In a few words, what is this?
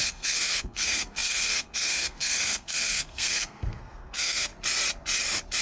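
spray can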